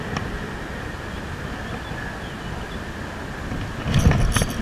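Steady outdoor hiss, then about three and a half seconds in, thumps of rod handling and quick clicking from a spinning reel being cranked hard as a bass is hooked on the spinner.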